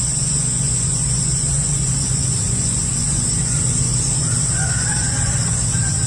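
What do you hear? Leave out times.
Steady, high-pitched drone of an insect chorus.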